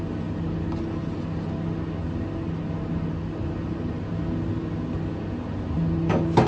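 A steady low hum with a few sustained low tones, then a brief rattling clatter about six seconds in.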